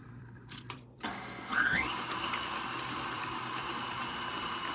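A KitchenAid Classic tilt-head stand mixer is switched on after a few light taps, its motor rising in pitch as it comes up to speed, then running steadily with the wire whip beating a wet batter in a glass bowl.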